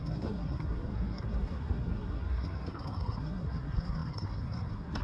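Outdoor walking sounds by a road: a steady hum of traffic, with light footstep clicks and small high jingles from a dog on a leash.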